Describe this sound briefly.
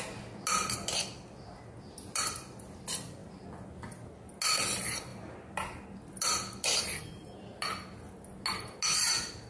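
Steel spoon stirring syrupy papaya pieces in a stainless steel bowl, clinking against the bowl again and again at an uneven pace.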